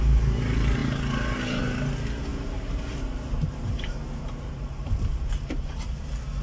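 Steady low rumble of a running vehicle, heard from inside its cab, with a few faint clicks.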